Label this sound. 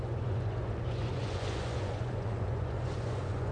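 waves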